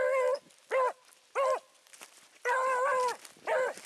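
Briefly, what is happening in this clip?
Beagle giving tongue on a hare's scent line.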